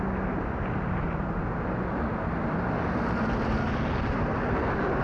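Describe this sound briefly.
Street traffic.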